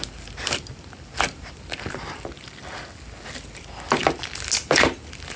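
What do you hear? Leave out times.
Hands squeezing, folding and stretching glossy slime with glitter and confetti mixed in: irregular sticky clicks, pops and crackles in clusters, with short quieter gaps between handfuls.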